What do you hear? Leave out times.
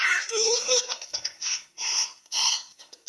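A toddler girl laughing again and again in a high voice, with bits of childish babble between the laughs.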